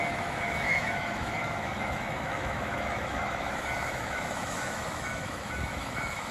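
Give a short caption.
Limited-express diesel railcar train running along the track, a steady rumble of engines and wheels on rail with faint high whines over it.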